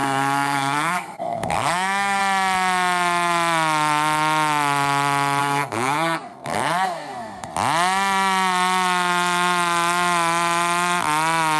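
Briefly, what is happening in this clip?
Gas chainsaw running at high revs, cutting through a log.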